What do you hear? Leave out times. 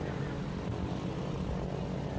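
Nieuport WWI biplane's piston engine and propeller running steadily on the ground.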